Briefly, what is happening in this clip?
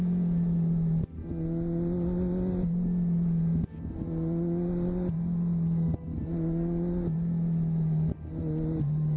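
Kawasaki Z1000 inline-four engine running under throttle while riding.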